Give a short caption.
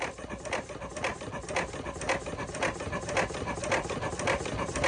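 Fairbanks Morse 4 hp Model T vertical engine running, a fast, even clatter of clicks and ticks from its moving parts.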